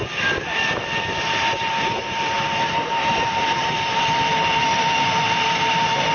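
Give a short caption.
Boeing F/A-18 Hornet jet engines running on the ground at engine start: a steady broad jet rush.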